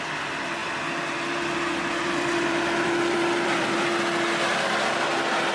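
Caterpillar backhoe loader's diesel engine running as the machine digs, with a steady mid-pitched whine over a dense rushing noise, a little louder from about two seconds in.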